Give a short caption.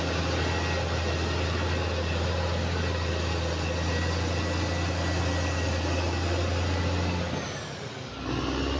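Caterpillar D6R XL bulldozer's diesel engine running steadily under load as it pushes earth.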